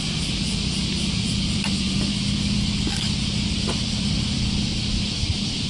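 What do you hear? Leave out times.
Steady high-pitched drone of summer insects, with a faint low hum underneath and a few small clicks.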